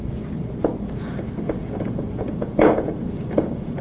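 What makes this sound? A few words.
plastic fairing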